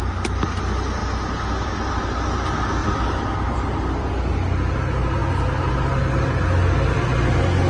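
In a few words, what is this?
train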